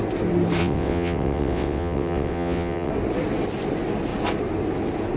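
Steady hum and rumble heard inside a Moscow monorail car during a station stop, with scattered light ticks.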